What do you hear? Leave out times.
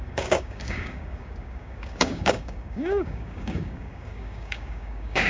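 Skateboard deck and wheels knocking on the pavement as the rider works a trick.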